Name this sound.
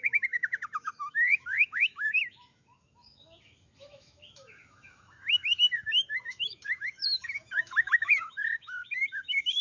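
white-rumped shama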